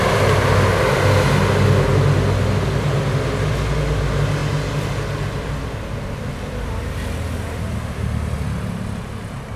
Zhongzheng 2nd Rd., Yingge Dist., New Taipei City - In the bamboo forest
In the bamboo forest, Traffic Sound, Traveling by train
Zoom H4n XY+Rode NT4
New Taipei City, Taiwan, 29 November 2011, ~14:00